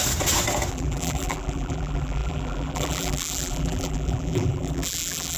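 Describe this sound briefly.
Bubble-wrap packaging crinkling and rustling as a cardboard parts box is unwrapped.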